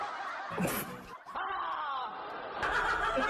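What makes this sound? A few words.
laughter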